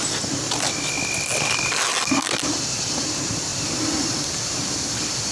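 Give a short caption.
Knife cutting a cotton handkerchief into small pieces: scattered soft clicks and snips.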